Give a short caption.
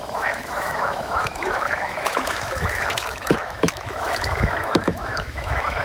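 A chorus of frogs croaking continuously from the reed beds.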